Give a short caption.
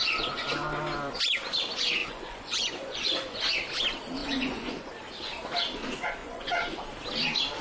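Farmyard ambience: many small birds chirping throughout.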